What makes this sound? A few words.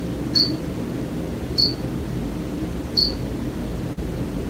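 cricket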